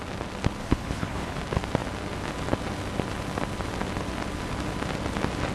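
Steady hiss scattered with irregular clicks and pops, the surface noise of an old film soundtrack transfer, with a sharper crackle right at the start.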